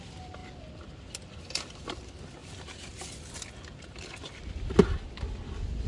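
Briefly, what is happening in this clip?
Scattered rustles and small snaps of orange-tree leaves and twigs being handled.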